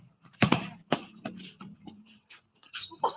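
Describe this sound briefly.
A basketball bouncing on a concrete court.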